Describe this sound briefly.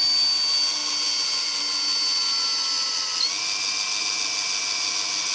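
Handheld power drill boring holes through a composite rudder post.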